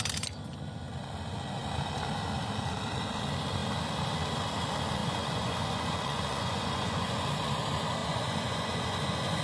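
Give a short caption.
Gas brazing torch flame hissing steadily on a copper capillary-tube joint that is being brazed red-hot.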